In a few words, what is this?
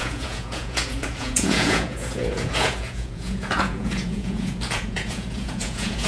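rustling bag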